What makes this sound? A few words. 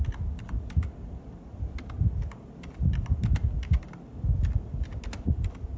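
tapping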